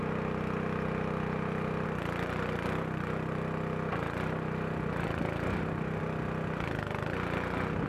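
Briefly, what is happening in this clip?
Portable hydraulic bandsaw mill's engine running steadily while its hydraulic log turner lifts and rolls a large hardwood log on the bed.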